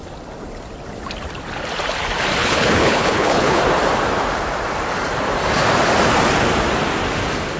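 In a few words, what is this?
ocean waves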